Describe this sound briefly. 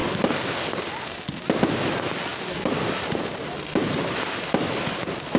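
Fireworks display.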